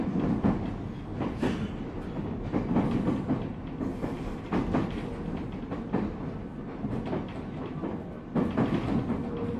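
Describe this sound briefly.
Running noise of a JR East E127 series electric train, heard inside the car low by the door: wheels knocking irregularly over rail joints and points under a steady rumble.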